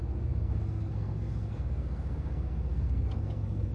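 Boat engine idling: a steady low rumble with a fast, even pulse.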